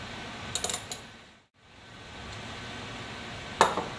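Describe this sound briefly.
A few sharp clicks of a ratchet wrench with a 5/16-inch socket tightening a screw and sealing washer into a valve piston.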